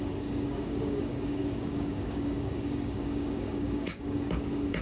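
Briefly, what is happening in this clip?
Blacksmith's hand hammer striking red-hot iron on a small anvil, forging a horseshoe's iron into a ring.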